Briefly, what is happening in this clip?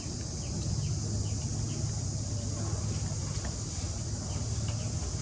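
Steady high-pitched drone of insects over a low hum.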